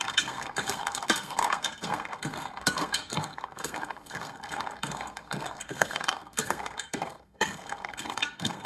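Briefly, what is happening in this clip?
A metal spoon stirring dry dog kibble with a little hot water in a stainless steel bowl.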